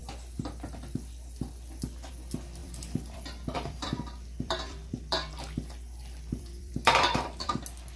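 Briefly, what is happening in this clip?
A hand mixing a thick batter of rice flour and gram flour with water in a stainless steel bowl. Fingers and bangles keep clicking and scraping against the steel.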